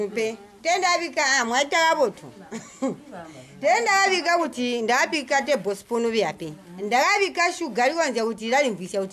Lwiindi Ground, Sinazongwe, Zambia - how to make Saccaranda Drink...
Bina Annet tells us how to produce “Saccaranda Drink” which contains Moringa and lots of sugar ...